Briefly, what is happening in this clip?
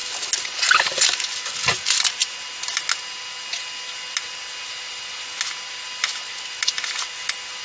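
Thin paintbrush scraping and dabbing oil paint onto a stretched canvas.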